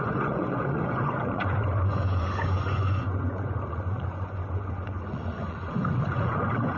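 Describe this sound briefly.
Underwater ambience recorded through a camera housing on a reef: a steady muffled hiss.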